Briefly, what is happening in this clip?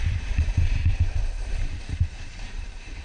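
Snowboard sliding down a snow slope: the base and edges hiss on the snow, over a low rumble of wind buffeting the camera microphone.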